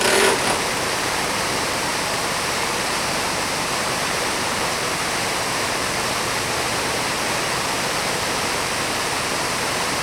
Orléans, fontaine Place du Martroi
Fontaine de droite à la place du Martroi, Orléans (45 - France)
16 May 2011, 11:14